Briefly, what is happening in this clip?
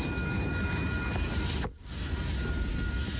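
Union Pacific manifest freight train's cars rolling past at a grade crossing.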